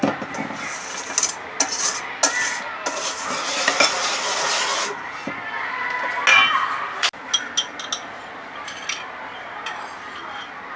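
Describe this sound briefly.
Wire balloon whisk beating a thick custard mixture in a stainless steel bowl: a steady scraping swish of the wires against the metal in two spells, with several sharp clinks of the whisk striking the bowl between them.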